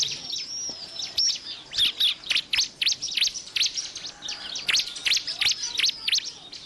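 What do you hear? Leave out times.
Prinias (ciblek) calling in rapid, agitated chattering series of sharp high chirps, several birds overlapping, with brief pauses. This is the 'ribut' excited ciblek call used as a lure to draw wild prinias in.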